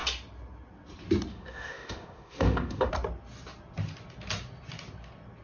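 Handling noise: a series of irregular knocks and thuds as things are moved about on a tabletop, the loudest about two and a half seconds in.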